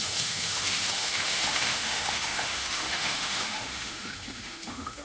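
Water and smelt poured from a bowl through a stainless mesh colander into a steel sink: a sudden rush of splashing water that slowly tapers off over a few seconds.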